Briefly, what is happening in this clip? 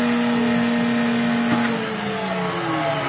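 Electric spindle drink mixer running steadily with a humming whine as it blends a milkshake in its steel cup.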